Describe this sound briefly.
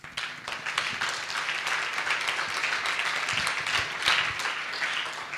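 Audience applauding.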